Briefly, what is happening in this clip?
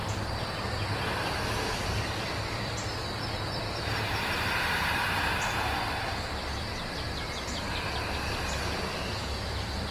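Three slow, deep breaths in and out through the nose.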